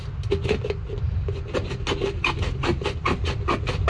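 Sickle blade scraping and knocking against the hard, dry shell of a kamandalam (calabash tree) fruit as it is worked into a crack, in quick repeated strokes of about four or five a second; the shell is too hard for the blade to cut through easily.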